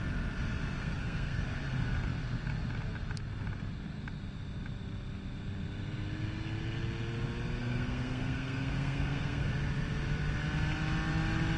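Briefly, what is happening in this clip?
BMW K75 custom motorcycle's three-cylinder engine running under way, heard over steady wind and road noise.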